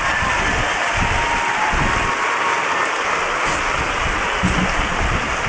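Studio audience applauding steadily at the end of a performance.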